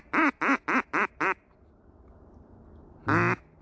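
Mallard hen quacks blown on a hand-held duck call, loud and close: a quick run of six evenly spaced quacks, then a single longer quack near the end. The hunter is calling to turn passing ducks in to the decoys.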